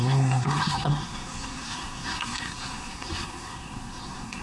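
A man's voice held in one drawn-out, wavering sound for about a second, with two sharp clinks near its end. Then a quiet outdoor background with a few faint clicks.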